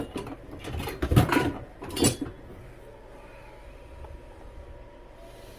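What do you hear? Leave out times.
Small metal clicks and clinks of a Traxxas 380 brushless motor being handled and taken apart on a steel bench and vise.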